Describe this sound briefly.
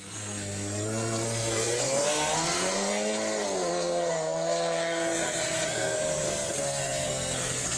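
Volkswagen Golf MK5 GTI's turbocharged four-cylinder running through an aftermarket performance exhaust. It is revved and falling back.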